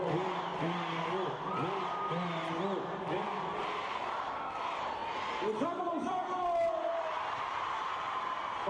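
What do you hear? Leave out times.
A man speaking into a microphone over a PA, with a crowd's noise and occasional shouts behind him.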